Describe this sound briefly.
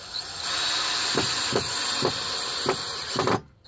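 Power drill driving screws into wood.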